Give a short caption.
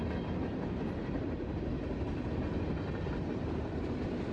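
CSX freight train's tank cars, hopper and lumber flatcar rolling past on steel wheels and rail, a loud, steady rumble with no break.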